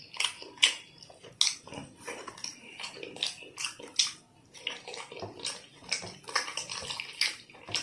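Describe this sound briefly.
A person chewing braised pork belly and rice close to the microphone, with mouth smacks making an irregular run of short clicks and a few louder ones.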